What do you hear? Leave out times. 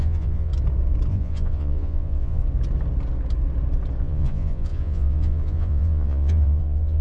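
Off-road vehicle driving slowly over a rough, rocky dirt track, heard from inside the cabin: a steady low rumble of engine and tyres, with scattered clicks and knocks as it jolts over the ruts and stones.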